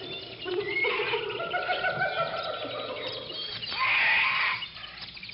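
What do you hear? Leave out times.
A layered bed of animal calls and bird chirps: held calls and short chirps over dense ticking.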